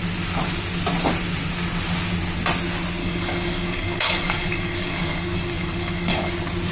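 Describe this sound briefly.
Metal spoon stirring and scraping a thick vegetable-and-potato mash in a metal kadhai on the stove, with scattered sharp clinks of the spoon against the pan.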